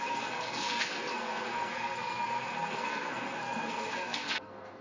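Water running from a bathroom sink's mixer tap and splashing over hands held under the stream. It stops abruptly about four seconds in, leaving a faint steady hum.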